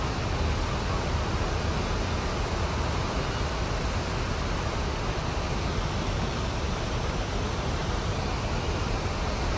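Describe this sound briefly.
Water pouring over a low dam spillway and crashing onto the rocks below: a steady, even rush.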